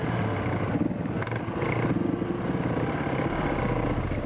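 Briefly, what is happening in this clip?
Off-road motorcycle engine running as the bike is ridden over a rocky trail, its revs rising and falling.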